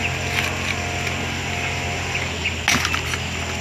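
A machete chopping into a young green coconut: one sharp strike near the end, with a few faint knocks before it.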